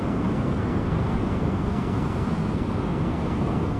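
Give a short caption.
Whitewater river rapids rushing steadily at close range, a loud low-pitched noise of churning water.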